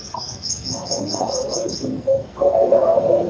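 A bird chirping: a quick run of about ten short, high chirps, about five a second, that stops about one and a half seconds in.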